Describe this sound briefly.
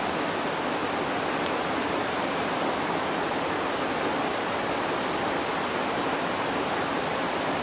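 Steady, even rushing noise with nothing standing out in it, like running water.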